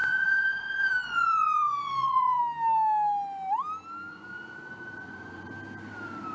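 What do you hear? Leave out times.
Fire engine siren in wail mode, three cycles, each rising quickly and falling slowly, over the truck's engine.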